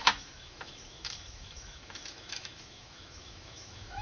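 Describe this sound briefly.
Clicks and knocks of a muzzleloading rifle and loading gear being handled at a bench.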